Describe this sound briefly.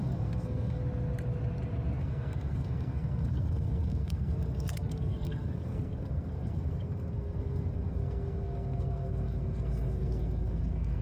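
Steady low rumble of a vehicle travelling, heard from inside the cabin.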